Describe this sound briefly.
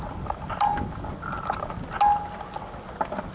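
Bicycle riding along a path, with a steady rumble of wind buffeting the microphone and tyre and road noise.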